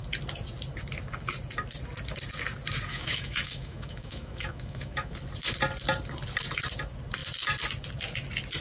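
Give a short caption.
Candy wrapper crinkling and tearing as it is peeled off by hand.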